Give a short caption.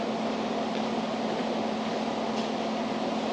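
Steady hum of an indoor ventilation or air-conditioning fan, with a low even tone underneath and a few faint clicks.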